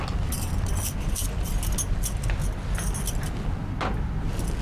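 Whiteboard eraser wiped across a whiteboard in quick scrubbing strokes, giving short scratchy rasps, then one sharp knock about four seconds in, over a steady low hum.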